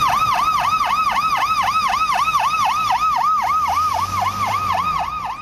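Ambulance siren in a fast yelp, its pitch sweeping up and down about five times a second.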